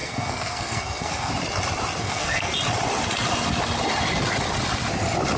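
Jet ski engine running out on the water, a steady rumble that slowly grows louder as one jet ski speeds across. A short rising chirp comes a little before the middle.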